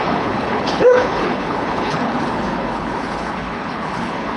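A dog gives one short bark about a second in, over steady background noise.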